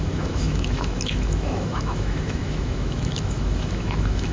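Close-miked chewing of a mouthful of pani puri, with small crunches and mouth clicks from the fried puri shell. One sharper crunch comes about a second in.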